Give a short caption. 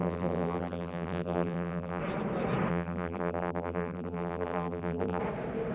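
Wind buffeting the microphone in an open field, with indistinct talking under it.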